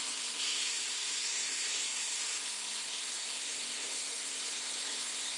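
TACKlife TJS02A barrel-grip jigsaw running at a steady speed with its blade cutting through a wooden board: an even motor whine with the rasp of the blade through the wood.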